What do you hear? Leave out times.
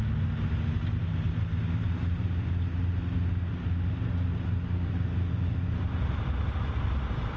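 A modern tractor's engine drones steadily while pulling a trailed beet harvester, with the harvester's machinery running.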